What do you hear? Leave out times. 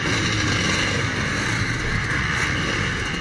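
Several motocross bike engines running together.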